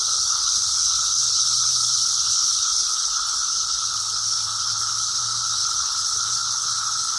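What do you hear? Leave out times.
Dense, unbroken chorus of Brood X periodical (17-year) cicadas: a steady droning whine in two pitches at once, a lower one and a stronger, much higher one.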